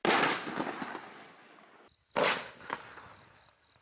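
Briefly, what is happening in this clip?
Raccoon Pro Line 5-inch aerial shells going off.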